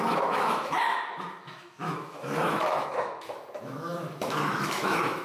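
Red merle Border Collie barking repeatedly, in runs of barks with short breaks between them.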